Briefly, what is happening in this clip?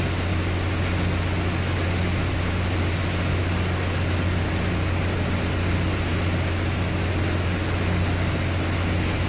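Cargo ship's engine-room machinery running: a loud, steady drone with a constant deep hum under an even wash of machine noise.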